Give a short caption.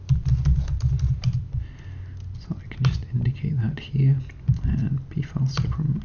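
Typing on a computer keyboard: irregular runs of keystroke clicks broken by short pauses.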